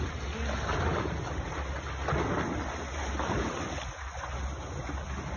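Wind rumbling on the microphone over water rushing along the hull of a moving boat, with a few brief sloshes.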